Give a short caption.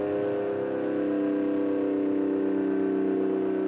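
ACA Super Banshee outdoor warning siren sounding its daily noon blast: a loud, steady howl of several stacked tones whose pitch sinks slightly as it goes.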